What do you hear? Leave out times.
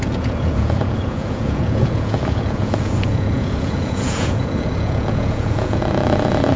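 A 2007 MCI D4500CL coach's Caterpillar C13 ACERT diesel engine, heard from inside the bus, running steadily.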